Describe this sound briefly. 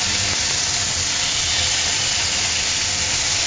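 Pork filet mignon medallions searing in smoking-hot olive oil in a frying pan, a steady sizzle, as more pieces are laid into the pan.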